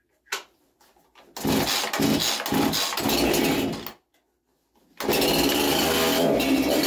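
Two-stroke chainsaw being started: it catches and runs unevenly for about two and a half seconds, then stalls. About a second later it is started again and keeps running, its engine speed changing a little over a second later.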